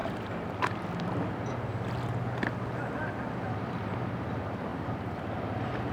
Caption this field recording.
Seagulls, crows, a couple of small fishing boats creating small swell against harbour wall, clinking of rigging against masts of a few small yachts, distant chatter, car passing behind, hedge trimmer. Recorded on a Roland R-26 using the inbuilt Omni and X-Y microphones. 10/08/2021